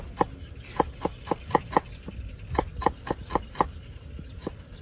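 Knife slicing shallots on a thick round wooden chopping block: sharp, regular knocks of the blade on the wood, about four a second, in short runs with brief pauses. The knocks thin out and stop a little before the end.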